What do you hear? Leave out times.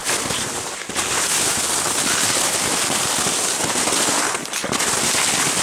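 Footsteps crunching through snow, a steady crackling noise with scattered sharper crunches.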